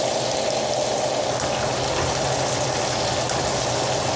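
Food sizzling and bubbling steadily in pots and oil on a stovetop, over a low steady hum, with two light clicks a couple of seconds apart.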